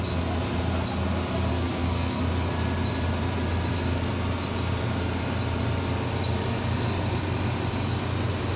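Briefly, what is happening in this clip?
Steady drone of offshore drilling-rig machinery: a strong low hum with several held tones over a constant noisy wash.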